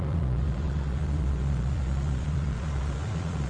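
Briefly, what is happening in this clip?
Fishing boat's engine running steadily: a constant low drone with an even hiss over it.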